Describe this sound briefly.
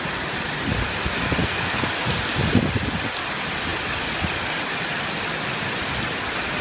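Heavy rain pouring onto flooded pavement, a steady hiss, with a few brief low thumps.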